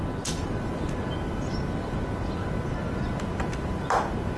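Two sharp clicks, about three and a half seconds apart, with a few faint ticks between: a small precision screwdriver knocking against the plastic housing and screws of a steam iron as it is unscrewed.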